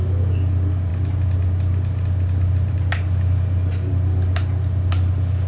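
Light plastic clicking as a partly disassembled Tavor airsoft rifle is handled: two quick runs of small clicks, then a few single clicks, over a steady low hum.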